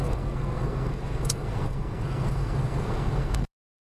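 Steady engine and road noise inside a Toyota car's cabin at highway speed. It cuts off abruptly to dead silence about three and a half seconds in.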